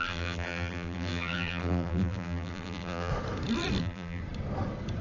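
A Penn spinning reel being cranked against a hooked fish on a bent rod, its gears clicking as the handle turns.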